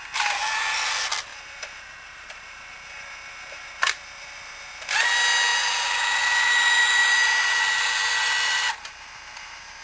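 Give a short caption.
Small electric motor and gears of a vintage Nikko Super Tanker RC truck whirring in bursts as the transmitter's button is pressed.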